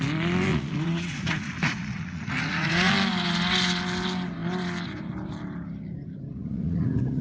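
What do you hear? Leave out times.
Sand car engine revving, its pitch rising and falling again and again as it drives over the dunes.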